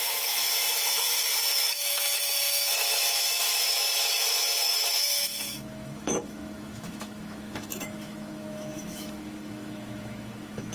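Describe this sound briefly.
Band saw cutting through a cast aluminium hatchet handle: a steady, high-pitched metal-cutting whine and hiss.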